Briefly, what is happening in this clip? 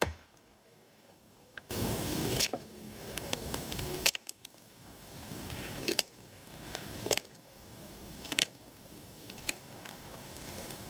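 Hatchet chopping a wooden branch against a wooden block.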